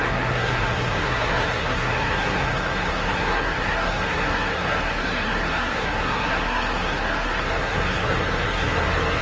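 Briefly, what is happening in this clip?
Backhoe loader's diesel engine running steadily at idle. Its low note shifts slightly a few times as the operator works the machine.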